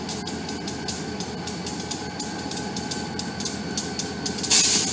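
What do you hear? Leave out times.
Diesel freight locomotives approaching and passing slowly, their engines rumbling louder as they draw near.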